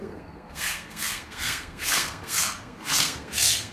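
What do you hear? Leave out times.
Scrubbing of a cloth spread on a concrete floor.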